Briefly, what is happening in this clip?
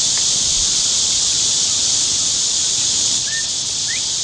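A steady high drone of insects calling from the grass, with a few faint short bird chirps.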